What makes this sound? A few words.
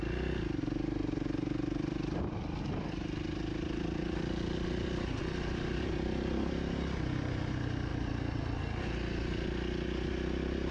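motorcycle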